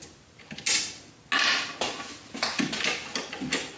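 Metal clicks and knocks from the trigger pin and trigger parts of a GHK AK fire control group being pushed and wiggled into line in the receiver: a sharp click about one and a half seconds in is the loudest, with lighter clicks after it.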